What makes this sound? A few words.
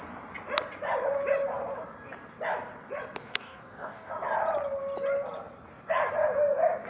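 dog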